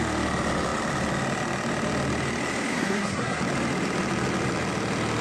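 DeWalt cordless reciprocating saw running steadily at full speed, cutting through a floor board under a stud wall. The cut tests how much load the wall puts on the board; a board under heavy load pinches the blade.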